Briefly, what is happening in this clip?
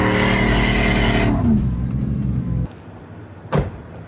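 Pickup truck engine held at high revs with a hiss of tyre and road noise, heard from inside the cab.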